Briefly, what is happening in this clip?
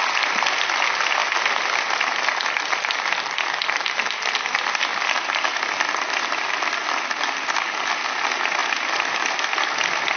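Large audience applauding, an even, sustained ovation of many hands clapping.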